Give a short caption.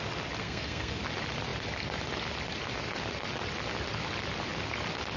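Steady rain falling on floodwater and wet ground, an even hiss dotted with many sharp, close drop ticks.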